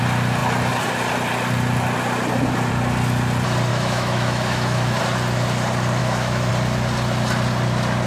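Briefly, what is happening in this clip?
Small single-cylinder engine of a 400-litre Menegotti concrete mixer running steadily and turning the loaded drum, with a grinding mechanical clatter over the engine hum.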